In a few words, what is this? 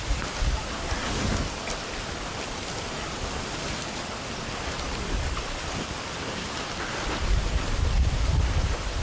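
wind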